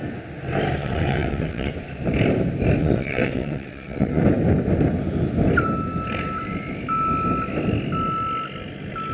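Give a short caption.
A vehicle engine revs up.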